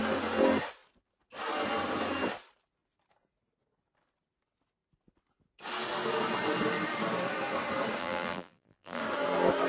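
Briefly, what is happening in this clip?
Jigsaw cutting through plasterboard and the OSB behind it to enlarge a round wall hole, run in six short bursts with the motor stopping in between.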